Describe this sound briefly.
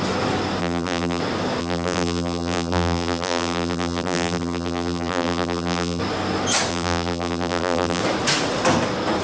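Steady hum of idling ambulances.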